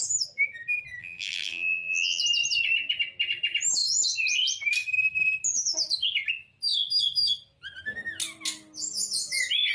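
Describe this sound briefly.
Brown-chested jungle flycatcher singing: a long series of varied, high, clear whistled phrases with quick rising and falling notes, delivered in bursts with brief pauses between them.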